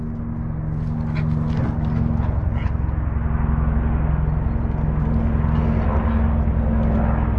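A motor or engine hums at a steady pitch and grows gradually louder. A few faint knocks sound in the first three seconds.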